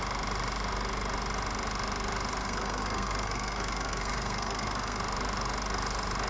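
Steady mechanical running noise with a low hum and hiss, typical of a film projector playing a silent reel.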